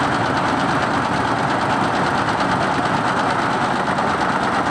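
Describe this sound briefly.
Multi-needle computerized embroidery machine stitching at speed.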